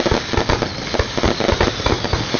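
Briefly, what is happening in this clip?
Fireworks set off a few metres away: an unbroken, dense volley of cracks and bangs from ground-level fountains and barrages.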